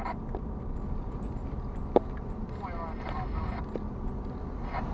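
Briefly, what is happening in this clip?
Steady road and engine noise inside a moving car's cabin.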